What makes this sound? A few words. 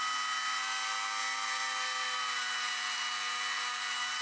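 rotary tool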